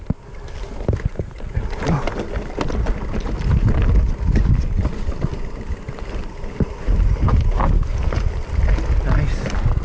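Wind buffeting the microphone of a moving camera on a mountain bike ride, with frequent knocks and rattles as the bike runs over rough trail.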